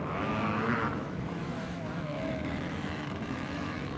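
A pack of vintage motocross motorcycles accelerating hard away from the start, many engines running at once. One bike revs louder close by, about half a second in.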